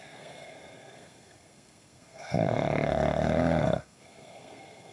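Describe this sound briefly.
Snoring.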